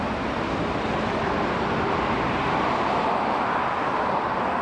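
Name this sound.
airliner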